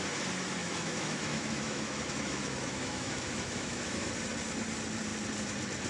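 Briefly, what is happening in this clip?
1976 John Deere 340 Cyclone snowmobile's Kioritz two-stroke engine running after a cold start, its pitch rising and falling as the engine speed changes.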